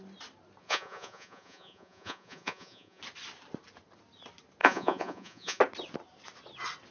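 Chickens clucking in short, scattered calls, the loudest two about four and a half and five and a half seconds in.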